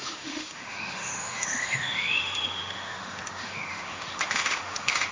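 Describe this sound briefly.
A pony grazing, tearing and chewing grass, with soft munching sounds.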